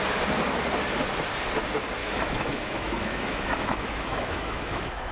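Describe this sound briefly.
A train running through the station, a steady rumble of the train and its wheels on the rails.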